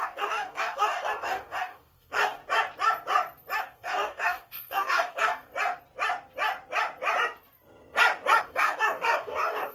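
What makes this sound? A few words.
dog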